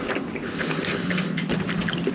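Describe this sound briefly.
Close-up chewing of a McDonald's chicken nugget dipped in ranch.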